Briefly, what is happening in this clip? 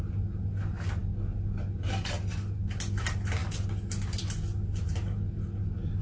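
A steady low hum.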